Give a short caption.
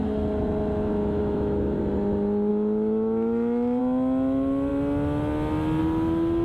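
Yamaha R6 sport bike's inline-four engine under hard riding on a race track.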